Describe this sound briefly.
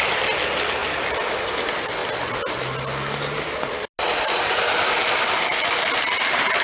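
Live-steam garden-railway model steam tram running with a string of wagons, its steady hiss of escaping steam and the rattle of small wheels on the track swelling and fading as it passes near.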